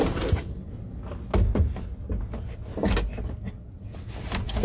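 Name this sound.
engine cover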